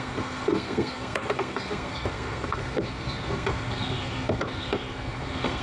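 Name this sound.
plastic cowl panel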